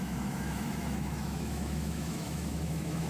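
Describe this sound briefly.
Twin turboprop engines of a Beechcraft 1900D airliner running on the ground, a steady loud propeller drone with a high turbine whine that glides in pitch.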